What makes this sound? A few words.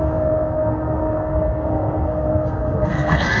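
horse hooves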